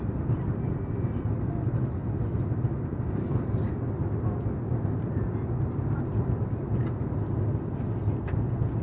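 Steady low rumble of an Airbus A330 airliner heard from inside the cabin, from its engines and the air rushing past.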